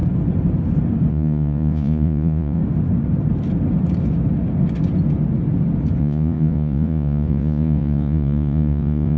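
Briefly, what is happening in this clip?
Steady cabin noise of an Airbus A321 climbing after takeoff: an even, low roar of engines and rushing air.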